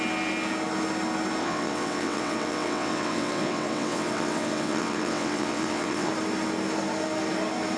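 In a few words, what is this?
lathe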